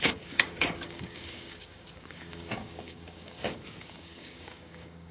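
Key and metal door of a cluster mailbox: a few sharp clicks and clacks in the first second, then two more a couple of seconds later, as the compartment is unlocked and opened. A faint steady low hum runs underneath.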